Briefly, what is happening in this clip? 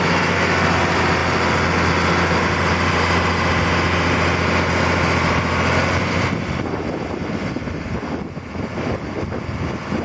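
1984 Allis-Chalmers 8070 tractor's six-cylinder diesel engine running steadily.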